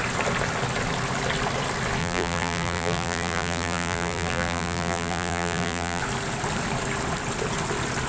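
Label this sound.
trickling water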